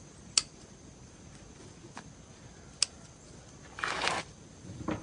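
Hand pruning shears snipping plant stems: two sharp clicks about two and a half seconds apart, then a brief rustle about four seconds in, with softer rustling near the end.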